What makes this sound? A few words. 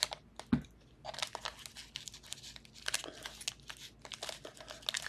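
card pack wrapper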